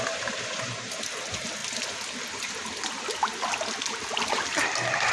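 Spring water trickling steadily from a bamboo spout onto wet rock, with scattered small drips and splashes. The running water grows briefly louder and brighter about four and a half seconds in.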